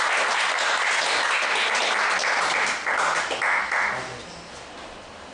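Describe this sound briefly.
Small audience applauding.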